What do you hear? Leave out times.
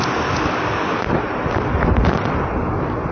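Irregular sharp cracks and pops, many of them scattered unevenly, over a steady hiss.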